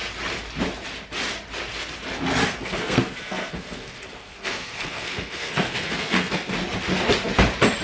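Crinkling and rustling of a clear plastic bag and cardboard box as a plastic-wrapped motorcycle fuel tank is pulled out of its shipping carton, with several sharp knocks along the way.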